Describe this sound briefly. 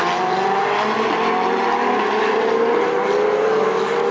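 Ferrari 458/488 Challenge race cars' V8 engines at full throttle on track, the engine note repeatedly climbing through the gears and dropping back at each shift. Several cars are heard at once, their notes overlapping, loud throughout.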